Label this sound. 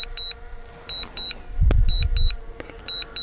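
drone controller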